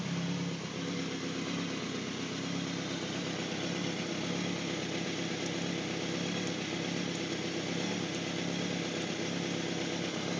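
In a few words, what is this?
motorcycle engine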